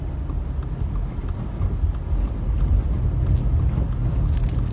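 Steady low rumble of a car driving on a rain-soaked road, heard from inside the cabin, with the hiss of tyres and heavy rain over it.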